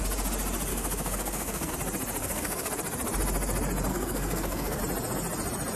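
UH-60 Black Hawk helicopter running on the ground close by: steady rotor and turbine noise with a fast, even beat from the rotor blades.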